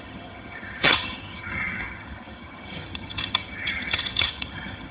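Loose metal coins clinking against one another as a hand sorts through a pile: one sharp clack about a second in, then a quick run of light clinks a little past the middle.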